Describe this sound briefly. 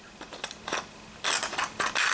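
Speed loader loaded with steel balls being slid onto the rail of an Umarex HDP50 pistol.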